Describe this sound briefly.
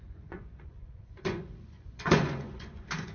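Yato YT-0885 powder-coated steel toolbox being shut.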